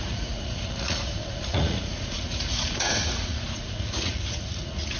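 Two sharp clicks, about a second apart and the second louder, over a low steady rumble.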